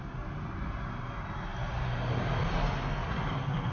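Low rushing background noise with a rumble underneath, swelling slightly partway through and easing near the end.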